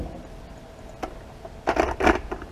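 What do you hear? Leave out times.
Small clicks and rubbing of a plastic GoPro clip mount being handled and fitted to a motorcycle helmet's chin bar.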